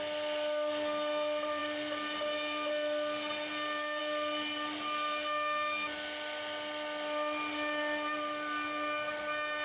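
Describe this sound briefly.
CNC router spindle running with a steady high-pitched whine while its bit carves an ornamental relief into a wooden panel, over the hiss of the cut.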